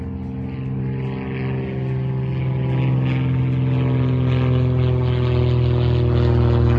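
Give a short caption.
Propeller aircraft flying over.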